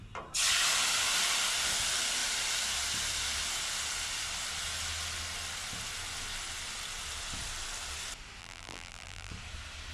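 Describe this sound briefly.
Food going into hot oil in a pan.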